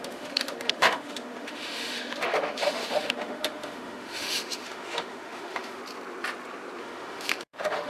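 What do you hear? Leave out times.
Scattered clicks, scrapes and rustles of handling and footsteps as the camera is carried, over a steady low hum whose source can't be picked out.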